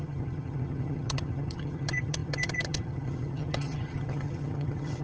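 Cummins straight-six turbodiesel idling, a steady low rumble heard from inside the cab. A few faint clicks and short high beeps come between about one and four seconds in.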